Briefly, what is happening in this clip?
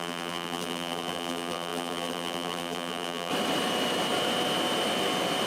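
PVC foam board extrusion line running.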